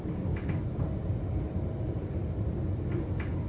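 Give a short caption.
London Underground train running, heard from inside the carriage: a steady low rumble of wheels on track.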